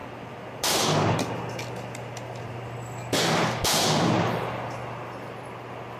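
Gunshots with long echoing tails: one about half a second in, then two more close together about half a second apart near the middle.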